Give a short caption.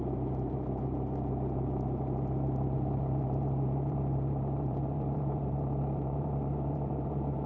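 A vehicle's engine runs steadily under road and driving noise as it travels along the road.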